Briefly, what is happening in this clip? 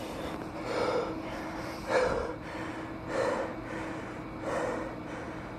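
A person panting hard, out of breath, close to the microphone.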